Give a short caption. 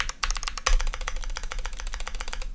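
Typing on a Glorious GMMK PRO mechanical keyboard with lubed Kailh Speed Bronze clicky switches, an aluminium plate and PBT keycaps.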